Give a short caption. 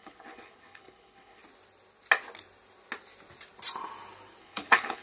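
Handling noise from a disassembled angle grinder's plastic motor housing and parts on a workbench: a few short, sharp clicks and knocks.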